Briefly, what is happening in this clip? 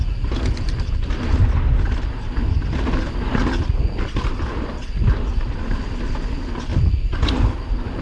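Mountain bike riding fast down a dirt trail: a steady low rumble of wind on the microphone, with frequent knocks and rattles as the bike goes over bumps.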